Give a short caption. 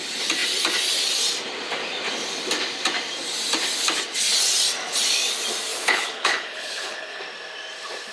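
JR West 227 series two-car electric multiple unit passing close by at low speed on a curve, its wheels clicking over the rail joints.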